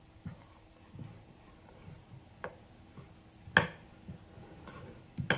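Metal spoon clinking and scraping against a glass mixing bowl while stirring cream into flour for a dough. A few scattered light clinks, the sharpest about three and a half seconds in and a close pair a moment later.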